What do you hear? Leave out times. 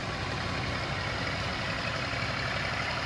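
Vintage farm tractors driving past one after another at low speed, their engines running. The low engine sound swells and fades as each tractor goes by.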